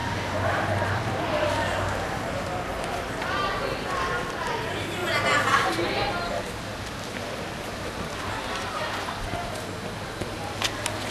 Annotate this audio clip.
collab-20220510 PistesRoquetes Transit Humans Football Nice Complex
Urban Ambience Recording in collab with La Guineueta High School, Barcelona, April-May 2022. Using a Zoom H-1 Recorder.
Complex, Football, Humans, Nice, Transit